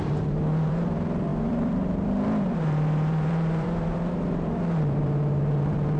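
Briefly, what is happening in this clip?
Ford Mustang S550 with a full Borla exhaust and X-pipe, heard from inside the cabin while driving: the engine note climbs and drops several times with throttle and gear changes.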